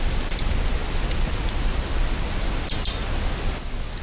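Computer mouse clicking while an option is picked from a web page's drop-down menu: a couple of faint ticks early on, then two quick, sharp clicks about three seconds in, over a low steady hiss.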